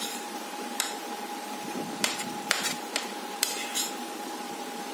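Metal spoon clinking and scraping against a ceramic plate while scooping up noodles: several short, sharp clinks spread over a few seconds.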